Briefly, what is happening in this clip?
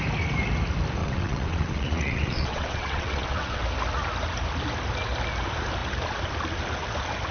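Shallow creek water running and trickling over rocks.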